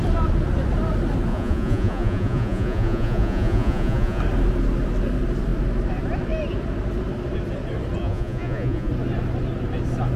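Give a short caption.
Busy street ambience: motor vehicle engines running and passing.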